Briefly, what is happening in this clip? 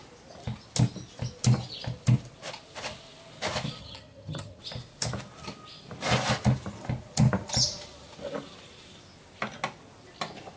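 Irregular clicks, knocks and rattles of metal chainsaw parts being handled as the guide bar and chain are fitted to a Stihl MS 462 and the chain tensioner is turned with a scrench.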